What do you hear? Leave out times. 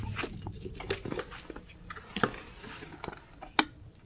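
Light clicks and knocks of handling as a plastic funnel and a bottle of petrol are readied at a scooter's open fuel filler.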